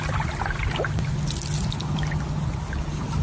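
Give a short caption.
Canoe being paddled on calm water: a wooden paddle dipping, with water lapping and trickling beside the hull and small scattered splashes, over a low steady rumble.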